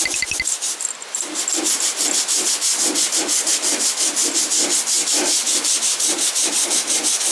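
Toothbrush bristles scrubbing blackened grout between ceramic floor tiles with plain water: fast, even back-and-forth scraping strokes. A short run of quick ticks comes in the opening second, before the scrubbing settles in.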